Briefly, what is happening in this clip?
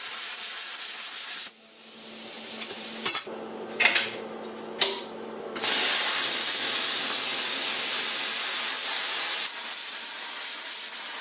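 Hand-held plasma cutter cutting 1/4-inch steel plate: a steady loud hiss of the arc and air jet. It stops and starts again several times.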